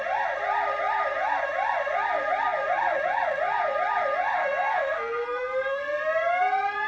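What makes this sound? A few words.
siren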